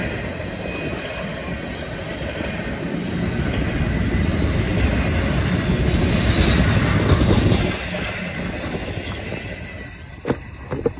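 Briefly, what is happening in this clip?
Intermodal freight train of well cars passing close by, its wheels rumbling and clacking over the rails.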